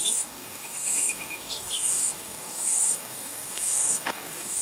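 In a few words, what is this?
insect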